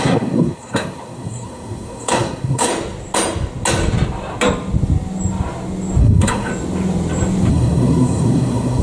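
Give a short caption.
Hammer blows on the steel of a Krone BiG Pack 4x4 baler's chamber while its repaired ram is being fitted back in. About a dozen sharp metallic strikes come at uneven intervals, some in quick pairs.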